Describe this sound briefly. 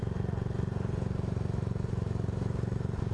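Yamaha Mio i 125 scooter's single-cylinder engine idling steadily while stopped.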